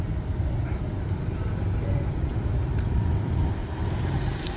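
Steady low rumble of city traffic and vehicles moving around an open car park, with no distinct single event.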